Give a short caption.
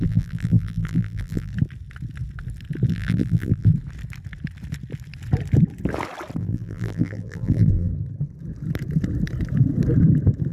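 Muffled underwater water noise picked up by a submerged camera.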